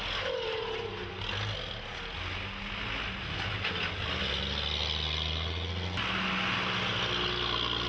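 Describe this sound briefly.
Large military trucks' engines running loudly as they pass close by.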